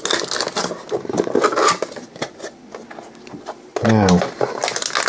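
A hard-drive retail box being opened by hand: crinkling and tearing of the packaging, with many irregular sharp rustles and clicks.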